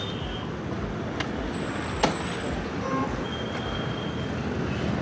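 Small motor scooter engine running as it pulls in close and is turned to park, over steady roadside traffic noise. One sharp click comes about two seconds in.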